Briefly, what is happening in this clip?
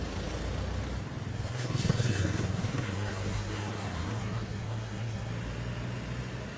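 Motor vehicle engine running steadily under constant wind and road noise, heard from a moving vehicle.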